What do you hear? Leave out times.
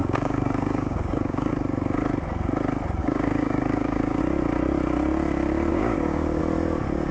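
Single-cylinder 450 cc four-stroke dirt bike engine running under way.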